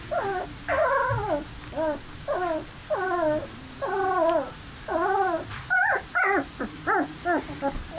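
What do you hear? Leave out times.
Young puppies whimpering and squeaking.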